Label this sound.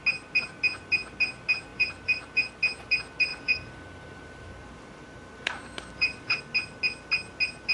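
HIFU machine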